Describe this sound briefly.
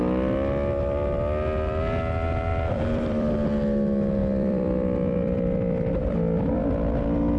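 Inline-four sport bike engine heard onboard at track speed, its revs climbing on the straights and falling back into the corners several times.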